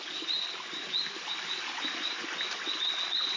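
A night insect chirping: a steady run of short, high-pitched pulses, several a second, with faint rustling underneath.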